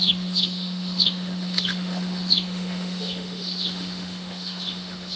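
Small birds chirping in short, quick, falling calls, most often in the first few seconds, over the steady low hum of a large monastery bell that is still ringing out after being struck and slowly fading.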